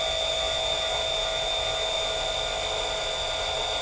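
Celestron CGX-L equatorial mount's motors slewing the telescope in right ascension: a steady motor whine of two held tones, one high and one lower, over a low rumble.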